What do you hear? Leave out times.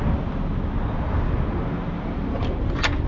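Metal clanks and clicks from a semi-trailer's rear swing door being unlatched and swung open, in two clusters.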